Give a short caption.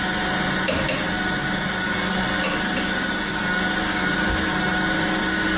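Metal-spinning lathe running with a steady whine while a lever spinning tool forms a sheet-metal blank over the mandrel, with a few short knocks.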